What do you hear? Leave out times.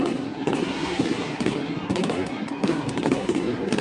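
Fireworks display.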